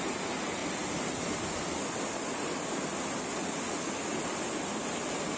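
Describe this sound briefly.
Floodwater of the Yeleru river rushing and churning in a loud, steady torrent, with a constant high hiss over it.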